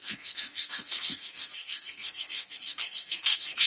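Sandpaper (320 grit) rubbed by hand over a wooden Mossberg .22 rifle stock in rapid, even back-and-forth strokes, a dry scratchy rasp. The paper is taking the last of an old wax finish out of the grain.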